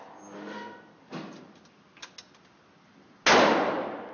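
A single rifle shot about three and a half seconds in, with a long echo off the concrete range walls. Before it, the echo of the previous shot fades out, followed by a light knock and a couple of faint clicks.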